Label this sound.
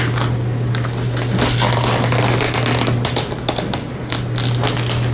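plastic film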